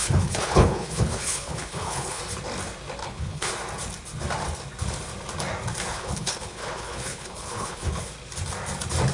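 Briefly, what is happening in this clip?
Irregular thumps and slaps of bare feet stepping and shuffling on foam training mats, mixed with hands and bodies making contact during light bare-knuckle drilling.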